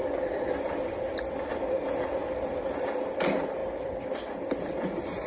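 Film soundtrack played through a screen's speaker and picked up in the room: a steady, muffled background with no dialogue, broken by one sharp click about three and a half seconds in.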